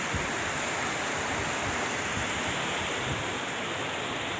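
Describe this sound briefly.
Muddy floodwater of a river in monsoon spate rushing fast past a stony embankment, a steady, even rush of water.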